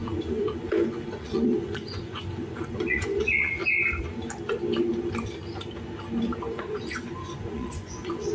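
Close-up eating sounds: chewing of crispy fried tofu meatball and rice, with small wet mouth clicks and a sharp click about half a second in. A bird chirps a few times in the background around the middle.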